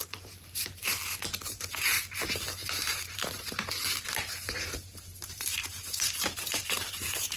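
A small wrapped package being torn open by hand: irregular ripping and crinkling of the wrapping, in short bursts of crackle.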